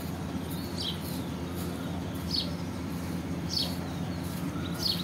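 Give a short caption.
A bird chirping faintly and repeatedly.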